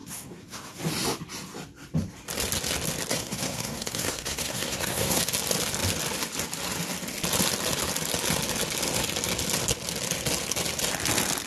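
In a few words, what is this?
chip bag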